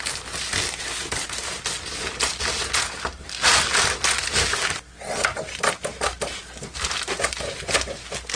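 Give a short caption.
Scissors snipping through a plastic tarp, the sheet crinkling and crackling in quick, dense bursts as it is cut and handled.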